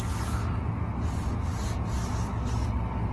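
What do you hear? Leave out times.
Federal Kumano freighter's engine giving a low, steady rumble as the ship passes close by, with a faint steady hum above it.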